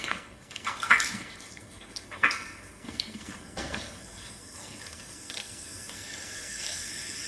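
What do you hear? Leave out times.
Metal clinks and scrapes of a Suzuki TL1000R front fork leg being taken apart over a drain pan of oily solvent, with some liquid splashing in the pan.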